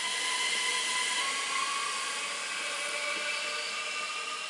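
ÖBB Cityjet (Siemens Desiro ML) electric multiple unit running past with a whine of several steady tones over a hiss of running noise. One tone rises slightly, and the sound fades near the end as the train moves away.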